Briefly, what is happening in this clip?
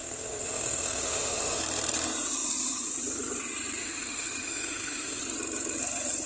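Compact diesel tractor engine running steadily while it works an earthing-up implement along a sugarcane row, growing louder as it comes closer.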